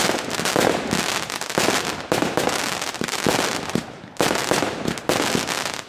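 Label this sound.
fireworks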